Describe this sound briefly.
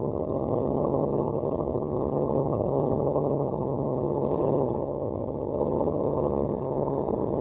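Stand-up jet ski's engine running under way, its level rising and falling as the ski moves over the water.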